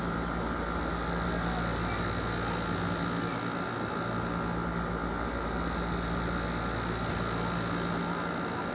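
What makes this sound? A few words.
hum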